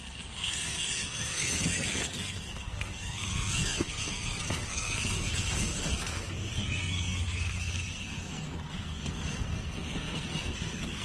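1/5-scale Redcat Clawback RC rock crawler driving over loose dirt: its electric motor and gears whine, the pitch wavering up and down with the throttle.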